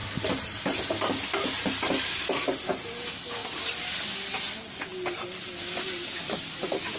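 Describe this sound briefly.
Metal spatula stirring and scraping sliced vegetables in a wok while they sizzle, with repeated clicks of the spatula against the pan.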